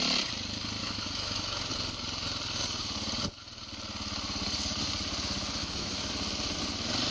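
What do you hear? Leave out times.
Dirt bike engine running under throttle on a trail ride, its pitch rising and falling as the rider works the throttle.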